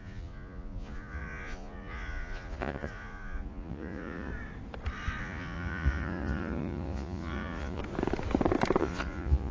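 Crow-type birds cawing, many short harsh calls one after another, with a louder, lower call near the end, over a steady low rumble.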